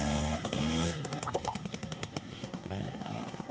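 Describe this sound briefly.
Small underbone motorcycle engine revved up and let fall several times while the rider spins the rear wheel on dirt in a burnout.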